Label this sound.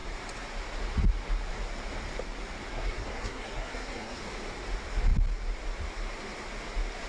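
waterfall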